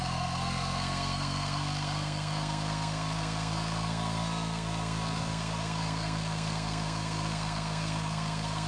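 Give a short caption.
Yamaha MT-09 Tracer's inline three-cylinder engine running through an Akrapovič exhaust, heard from the rider's seat.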